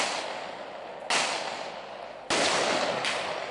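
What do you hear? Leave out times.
Gunfire from several shooters' handguns and rifles.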